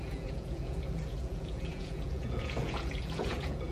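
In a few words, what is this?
food mixing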